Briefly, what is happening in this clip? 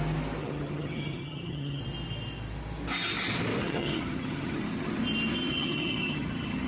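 Bajaj Pulsar RS 200's single-cylinder engine starting and running, a cold start after standing unused for many days.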